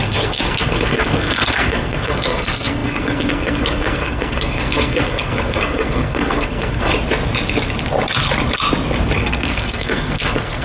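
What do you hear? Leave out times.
Close-up eating sounds of a person biting into a crumb-coated baked chicken drumstick and chewing it, with small crackles and mouth clicks throughout.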